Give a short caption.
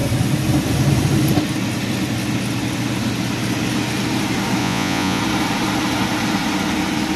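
Gas furnace running with a steady motor hum.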